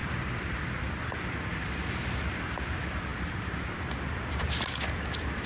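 Steady low outdoor rumble, like wind on the microphone or distant traffic, with a couple of faint sharp clicks and one louder sharp crack near the end.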